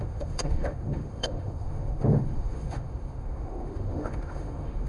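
A few faint sharp metal clicks and one soft knock as a wrench works loose the pressure relief valve on a boom lift's hydraulic control valve block.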